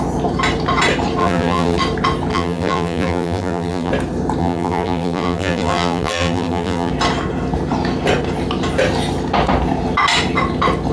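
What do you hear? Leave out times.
Dog eating from a stainless steel bowl on the floor: irregular metallic clinks and scrapes against the bowl, now and then in quick runs of clinks.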